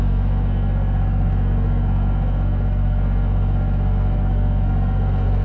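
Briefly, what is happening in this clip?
Kioti 3510 compact tractor's diesel engine running steadily, driving the hydraulic pump of a three-point-hitch log splitter.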